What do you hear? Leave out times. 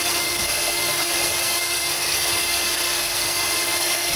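Cordless drill running steadily.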